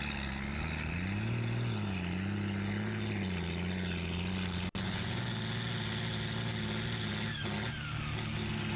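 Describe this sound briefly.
John Deere 4240's six-cylinder diesel engine working hard under heavy load while pulling a four-furrow plough at speed.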